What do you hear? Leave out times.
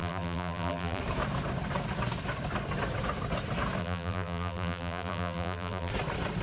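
Diesel train running along the line.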